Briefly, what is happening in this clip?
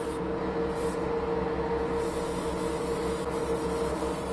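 Airbrush hissing as it sprays paint, over a steady motor hum from the spray booth equipment. The hiss cuts out briefly several times as the trigger is let go.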